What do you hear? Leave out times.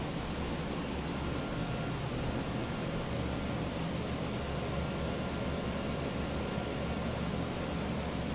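Air movers and dehumidifiers running together as structural drying equipment: a steady, even rush of blowing air with a low hum and a faint high whine.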